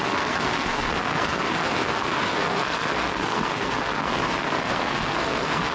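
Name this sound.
rain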